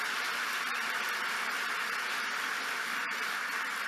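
Large audience applauding: steady, dense clapping.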